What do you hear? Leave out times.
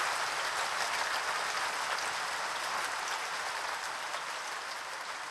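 Recorded rain, an even patter with faint ticks, fading slowly out.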